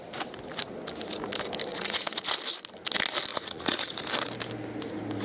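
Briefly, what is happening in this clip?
Trading cards being handled and shuffled, with foil pack wrappers crinkling, in a run of rustling bursts.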